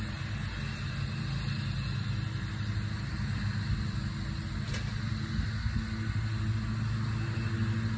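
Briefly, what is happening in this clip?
An engine running steadily with a low, even hum and rumble.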